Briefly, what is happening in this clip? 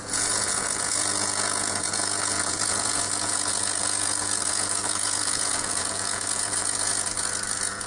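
High-voltage transformer humming steadily while an electrode arcs into a wooden bowl, burning fractal (Lichtenberg) patterns.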